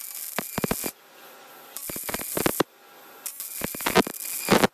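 AC TIG welding arc struck three times at about 20 amps over dirty cast aluminum, each run about a second long with short breaks between, hissing and crackling. The arc is being used only for its cleaning action, boiling contaminants out of the porous metal before welding.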